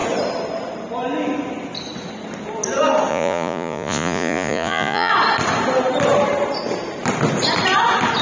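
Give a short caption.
Basketball bouncing repeatedly on a hardwood gym floor as players dribble, the thuds echoing around a large gym.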